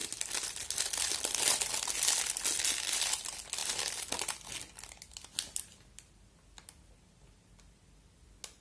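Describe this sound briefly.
Thin clear plastic wrapper crinkling steadily as it is pulled open and peeled off a bead-filled squishy toy.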